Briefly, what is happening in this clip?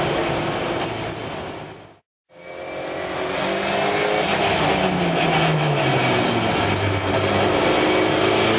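Engine of a turbocharged Volvo 360 race car heard from inside the cabin at racing pace, running on turned-down boost. Its note climbs and drops again and again as it revs through the gears and slows for corners.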